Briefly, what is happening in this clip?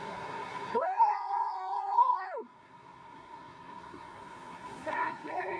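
Steady rush of whitewater from a river play wave.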